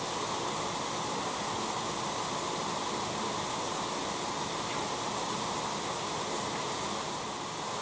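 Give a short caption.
Water spraying steadily from a rinse hose wand onto a freshly dipped part over a hydrographics tank, rinsing off the film residue.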